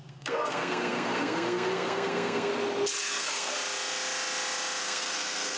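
Ryobi drum sander starting up, its motor rising in pitch as it comes up to speed, then running steady. The sound changes abruptly about three seconds in.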